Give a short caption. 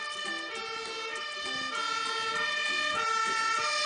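Fire engine siren sounding steadily.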